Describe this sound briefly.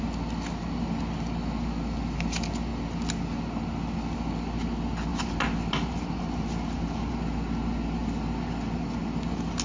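Steady low hum of room noise, with a few scattered soft clicks and rustles as trading cards are handled.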